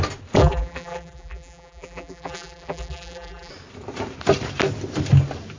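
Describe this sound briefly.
Scuffling and rustling in wood-chip mulch as a monitor lizard thrashes a large rat held in its jaws, with knocks and scrapes.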